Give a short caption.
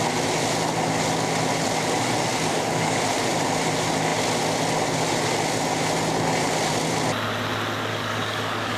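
Allis-Chalmers 190XT tractor engine running steadily under load while the Gehl 750 forage harvester it pulls chops standing corn into silage and blows it into a wagon.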